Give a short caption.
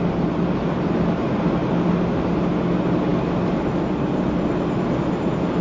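Steady road and engine noise from a car driving: an even rush of tyre and wind noise over a constant low hum.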